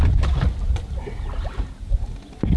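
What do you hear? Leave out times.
Water sloshing and splashing, with sharp knocks against the boat, as a musky is handled in the landing net and lifted out over the side, all over a low rumble.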